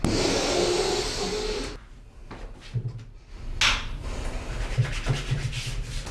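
A man's long, open-mouthed yawn, then rubbing sounds of hands and cloth on skin, with a sharp swish about three and a half seconds in.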